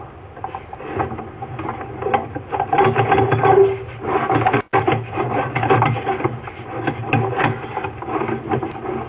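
Irregular clicking and rattling of a push-rod drain inspection camera being fed down a drain pipe, over a low steady hum.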